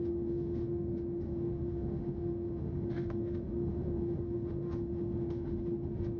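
Airliner cabin at the gate: a steady rush of air with a constant hum, with a few light clicks scattered through it.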